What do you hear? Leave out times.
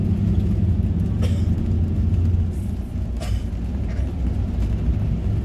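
Intercity bus driving on the highway, heard from inside the front of the cabin: a steady low engine and road rumble.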